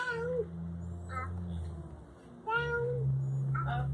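Saucer swing squeaking at its hangers as it swings back and forth, a pitched squeak that rises and falls, about every second and a half, over a steady low hum.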